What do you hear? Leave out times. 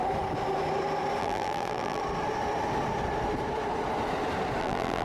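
Electric commuter train of the JR Yamanote Line pulling away along the platform, its motor whine rising in pitch as it accelerates, over a continuous rumble of wheels on rail.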